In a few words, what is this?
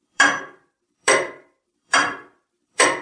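clock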